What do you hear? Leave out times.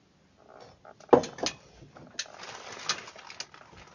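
Scattered light clicks and knocks of a metal carpenter's square and tools being handled against wooden roof rafters while measuring.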